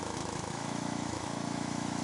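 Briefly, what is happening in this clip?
Bolens Suburban riding mower's 10 horsepower Briggs & Stratton engine running with its air cleaner off.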